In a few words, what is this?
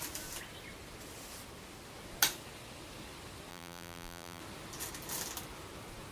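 Go stone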